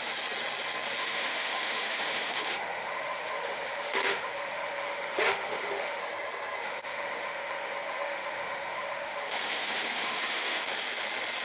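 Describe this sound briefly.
Lincoln Pro MIG 140 wire-feed welder running flux-core wire with no shielding gas, a steady, noisy, spatter-heavy arc laying a bead.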